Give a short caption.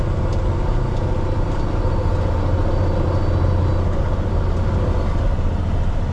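Peterbilt 389X heavy rotator tow truck's diesel engine running steadily with road noise, heard inside the cab while it cruises with a heavy truck in tow.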